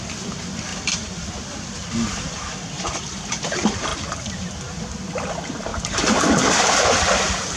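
Pond water splashing and dripping as a fishing net is drawn in, with a louder stretch of splashing about six and a half seconds in. There is a single sharp click about a second in.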